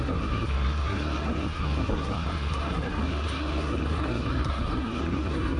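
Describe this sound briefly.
Motorcycle engine running steadily under load at low speed in a low gear, with short knocks and rattles as the bike goes over loose stones and gravel.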